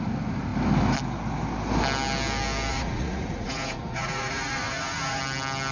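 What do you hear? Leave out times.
Truck air horns sounding in long held blasts as show trucks drive past.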